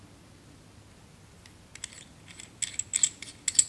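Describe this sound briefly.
Small stainless steel parts of a Perlick beer faucet clinking together as it is taken apart: a quick run of light metallic clicks with a faint ringing, ending in a short soft scrape.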